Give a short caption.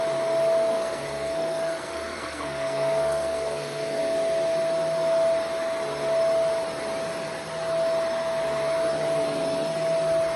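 Shark Vertex AZ2002 upright vacuum cleaner running on carpet: a steady whine over a rushing hiss, with a lower hum that comes and goes as the cleaner head is worked back and forth.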